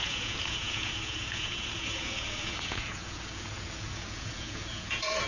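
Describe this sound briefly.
Water boiling in a metal wok around blocks of instant noodles and okra pods, a steady bubbling hiss.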